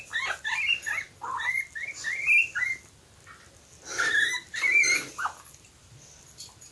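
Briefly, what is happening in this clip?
Guinea pig squeaking, short rising high-pitched squeaks in three runs.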